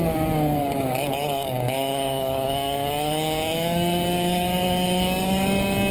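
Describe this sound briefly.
100cc two-stroke go-kart engine running hard under the driver.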